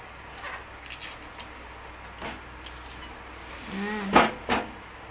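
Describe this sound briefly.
Scattered clicks and knocks from a stainless-steel two-burner gas stove being handled and turned around, its metal body tapping about half a dozen times.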